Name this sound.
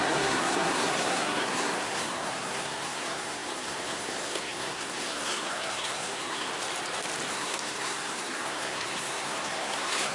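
frying oil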